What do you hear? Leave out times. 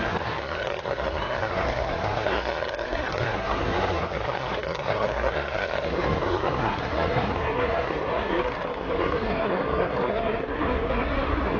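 Twin jet engines of a McDonnell Douglas F-15 running as the fighter taxis, giving a loud, steady jet roar.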